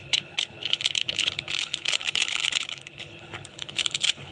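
Crinkling and light clicking of a plastic spice packet being shaken as masala powder is poured into a pot of chickpeas, in a run of short irregular crackles.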